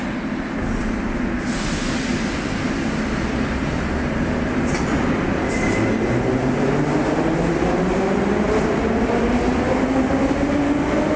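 81-717.6K metro train pulling out along the platform, its wheels rumbling and hissing on the rails with a couple of clicks. From about four and a half seconds in, a traction-motor whine rises steadily in pitch as the train gathers speed.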